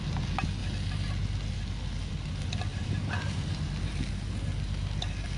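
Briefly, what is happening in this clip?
Gas camp stove burner running steadily under a pan of foraged greens, with light sizzling from the pan and a few small clicks as ingredients are handled.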